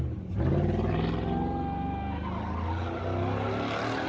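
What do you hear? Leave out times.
Lowered GMC pickup truck doing a burnout: its engine is revved hard and held high while the rear tyres spin and squeal on the asphalt.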